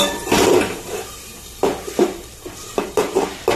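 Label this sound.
spoon stirring pot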